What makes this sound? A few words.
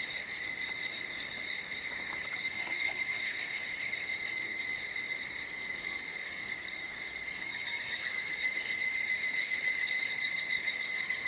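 cicada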